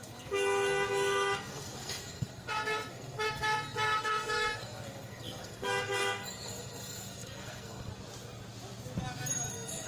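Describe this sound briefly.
Vehicle horns honking in street traffic.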